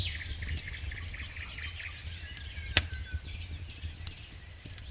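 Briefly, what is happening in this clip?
Wood campfire crackling.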